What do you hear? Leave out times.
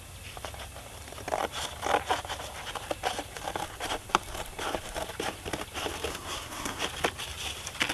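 Scissors cutting through cardboard: an irregular run of crunching snips and scraping, with sharper clicks now and then.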